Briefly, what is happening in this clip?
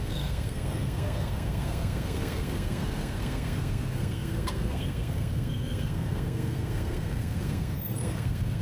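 Steady low rumble of jammed city traffic, motorcycle and car engines running close by at slow speed.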